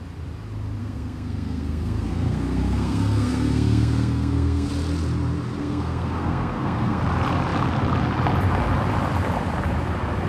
Bissingen an der Teck - Street setting, church bell.
Bissingen was visited by R. M. Schafer and his team in 1975, in the course of 'Five Village Soundscapes', a research tour through Europe. So I was very curious to find out what it sounds like, now.
[Hi-MD-recorder Sony MZ-NH900, Beyerdynamic MCE 82]
Bissingen, Germany